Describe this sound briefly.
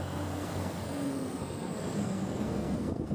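Road traffic noise heard from a moving bicycle: a steady rush of noise with the engine hum of passing vehicles, rising and falling in pitch several times.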